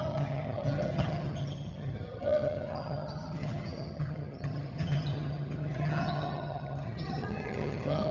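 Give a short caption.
Basketball bouncing on a hardwood court in a large, echoing sports hall, among the shouts of players and spectators.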